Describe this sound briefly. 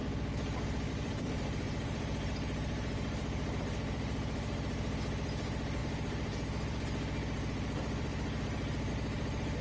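SPT299 spider crane's engine running at a steady speed while the crane holds a load.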